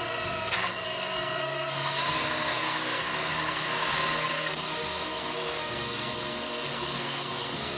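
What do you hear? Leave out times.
Bench belt sander grinding a forged steel knife blade.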